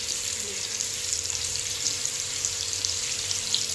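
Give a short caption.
Banana halves frying in melted margarine in a non-stick pan: a steady sizzle with small crackles that grows a little louder as more banana goes in. A faint steady hum sits underneath.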